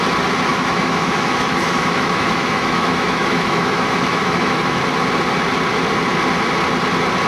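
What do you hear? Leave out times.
Fire engine's engine running steadily while it pumps water to the hoses, a constant hum with several held tones.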